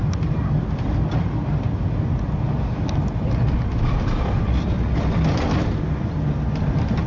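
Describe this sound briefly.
Western Train heritage tram running along the promenade tracks, heard from inside its rear saloon car: a steady low rumble of wheels and running gear with scattered clicks.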